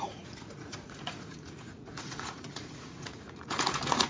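Aluminium foil wrapper crinkling as a foil-wrapped hot dog is handled, starting suddenly near the end after a few faint clicks.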